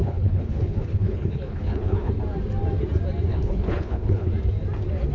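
Indistinct voices of vendors and shoppers at an open-air street market, over a steady low rumble.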